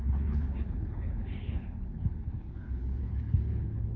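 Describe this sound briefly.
Outdoor background: a steady low rumble with faint voices and a few light knocks and clicks from handling the boundary strap and its ground stake.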